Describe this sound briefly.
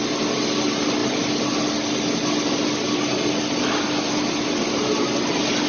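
Steady factory machinery noise with a constant hum from a powered roller conveyor line carrying a foam block.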